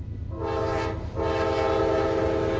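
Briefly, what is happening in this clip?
A train going by with its locomotive air horn sounding a chord in three blasts.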